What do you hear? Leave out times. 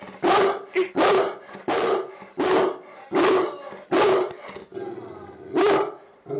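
Large black dog barking repeatedly.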